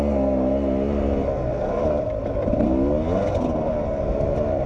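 Sherco 300 SE-R two-stroke enduro motorcycle engine under way on a dirt trail, its pitch rising and falling with the throttle, with a rising rev about three seconds in and some light clatter.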